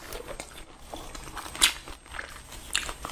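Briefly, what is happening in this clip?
Close-up eating sounds: chewing and biting into glazed pork belly, with wet mouth smacks and several crisp crunches.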